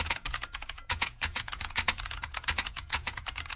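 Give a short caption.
Fast touch typing on an IBM Wheelwriter keyboard's buckling-spring switches: a dense, unbroken run of sharp clicks.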